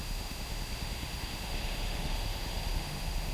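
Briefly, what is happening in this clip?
Wind buffeting the microphone, a low, unsteady rumble.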